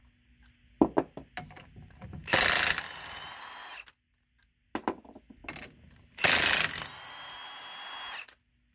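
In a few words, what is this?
impact wrench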